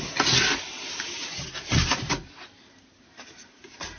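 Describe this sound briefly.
A cardboard shipping box being opened by hand: cardboard rubbing and scraping.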